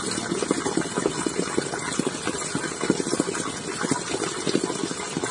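Water pouring from a bamboo spout at a spring, splashing steadily.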